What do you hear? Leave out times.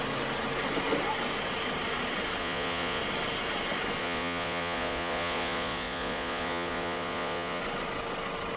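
Four-cylinder petrol car engine started after a throttle body cleaning.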